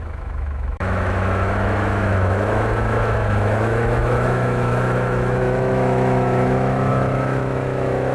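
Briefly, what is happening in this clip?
Off-road 4x4 engines revving under load in deep snow, the engine pitch swinging up and down and several times sinking away to a low drone.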